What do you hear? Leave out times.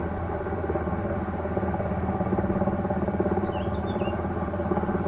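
Rescue helicopter's engine and rotor running steadily: a constant drone that holds one pitch.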